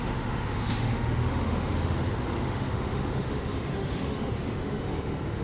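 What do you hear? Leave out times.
Heavy fire trucks' diesel engines rumbling as they drive past and pull away.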